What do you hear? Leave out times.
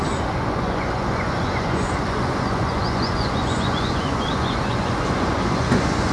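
A small shunting locomotive's engine running steadily as it approaches slowly along the track, growing gradually louder.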